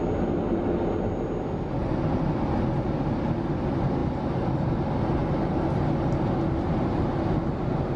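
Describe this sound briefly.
Steady cabin noise of a Boeing 787-8 airliner in cruise: engine and airflow rumble with a constant hiss.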